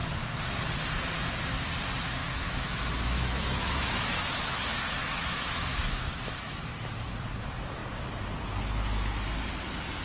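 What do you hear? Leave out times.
Heavy rain falling steadily, with a motor vehicle passing on the wet road.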